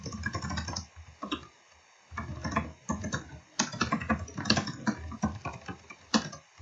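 Typing on a computer keyboard: quick runs of keystrokes broken by short pauses, the longest about one and a half seconds in.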